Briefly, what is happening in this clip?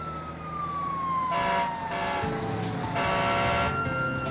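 Fire engine siren wailing in slow sweeps: it rises, sinks slowly.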